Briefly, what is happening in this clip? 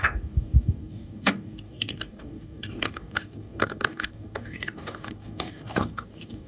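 A bear-shaped plastic slime tub being handled and opened and its glitter slime pulled out.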